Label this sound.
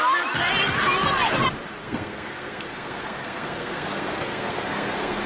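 traffic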